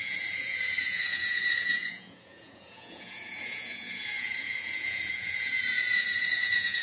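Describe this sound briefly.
Dunlap bandsaw with a new wide blade cutting through a wooden plank.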